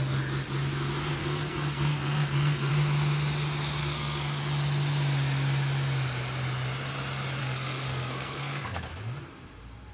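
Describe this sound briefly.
Pulling tractor's diesel engine running flat out under load as it drags the sled down the track.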